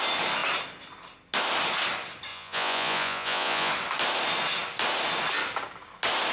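Sig Sauer P320 9mm pistol fired in a string of single shots, one every second or so. The first two shots are further apart than the rest, and each report has a long echoing tail.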